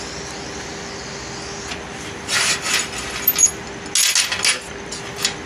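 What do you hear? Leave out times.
Steel chain links and horseshoe clinking and clanking against a steel welding table as they are handled.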